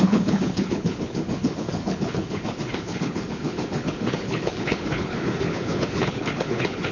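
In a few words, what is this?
steam locomotive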